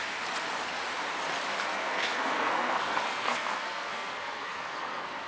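A pack of racing bicycles sweeping past, a steady hiss of tyres on the road that swells about one and a half seconds in as the riders pass close and then eases off.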